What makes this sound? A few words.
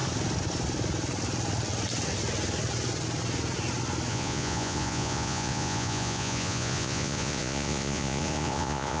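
vehicle engine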